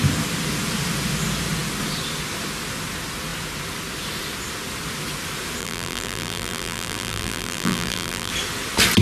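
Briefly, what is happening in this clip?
Carbon arrows shot from a 40-pound Korean horse bow striking a foam block target.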